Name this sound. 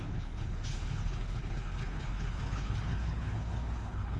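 locomotive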